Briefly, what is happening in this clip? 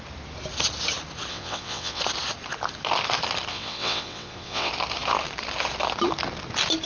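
Leaves rustling and crinkling in a scatter of light crackles.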